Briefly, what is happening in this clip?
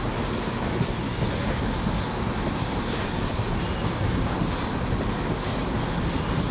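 A loaded crude-oil unit train rolls past close by, its tank cars' wheels rumbling steadily on the rails behind a passing BNSF diesel locomotive's engine drone.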